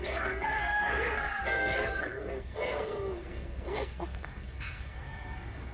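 A rooster crowing: one long call that fades out after about two and a half seconds, then a short squeal about four seconds in.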